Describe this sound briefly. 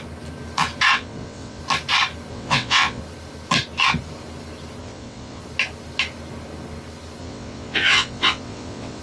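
Knife chopping green onions on a cutting board, quick sharp taps in irregular runs for most of the first two-thirds.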